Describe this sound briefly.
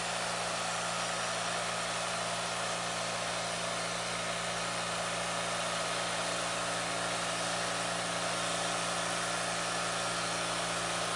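Steady engine noise from a running portable band sawmill as its saw head travels along the log bed, together with a Takeuchi TL8 compact track loader's diesel engine running close by.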